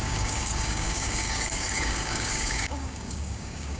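Food sizzling in a small frying pan on a camp stove, a steady hiss that cuts off abruptly about three seconds in.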